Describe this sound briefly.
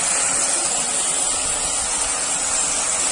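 Greens and garlic sizzling in an iron wok over a wood fire: a steady hiss.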